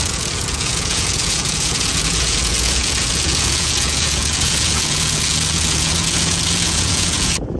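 Steady engine hum and road noise inside a moving car on a wet, snowy road. It cuts off suddenly near the end.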